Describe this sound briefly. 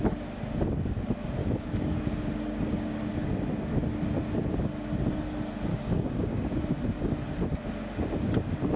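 An amphibious backhoe dredger's engine runs steadily while its excavator arm digs and swings. It gives a two-note hum that fades in and out, over heavy wind buffeting on the microphone.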